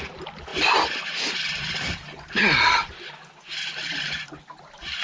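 Fishing reel being cranked in spurts against a hooked striped bass, with two short strained grunts from the angler, the second falling in pitch.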